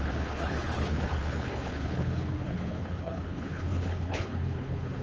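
Kyoto Tango Railway 'Tango no Umi' diesel express train running along the platform and away, with a steady low engine drone and wheel noise. A single sharp click sounds about four seconds in.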